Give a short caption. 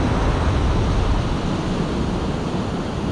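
Steady wash of Pacific Ocean surf with no distinct breaks, mixed with wind rumbling on the microphone.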